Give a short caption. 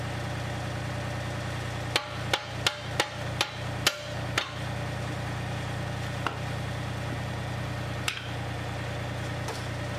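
Mini excavator's diesel engine idling steadily.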